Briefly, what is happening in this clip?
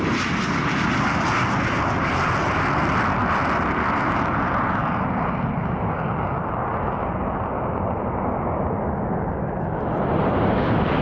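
Military fighter jet engines (Swiss F/A-18 Hornets and F-5 Tigers) running loud and continuous.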